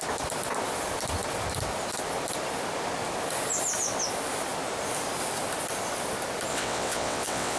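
Scattered small clicks and taps from an MX-80 pistol crossbow being handled and worked, over a steady outdoor hiss. A bird sings a short run of falling high chirps about three and a half seconds in.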